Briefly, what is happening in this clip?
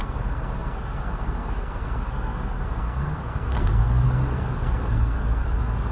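Car cabin noise while driving: a steady low rumble of engine and road heard from inside the car.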